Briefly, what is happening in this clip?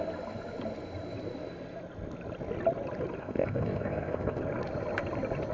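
Scuba diver breathing through a regulator, heard underwater through a camera housing: a high hiss on each inhale, several times, between longer stretches of bubbling exhaust.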